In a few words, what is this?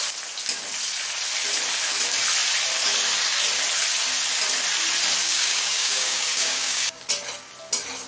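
frying onions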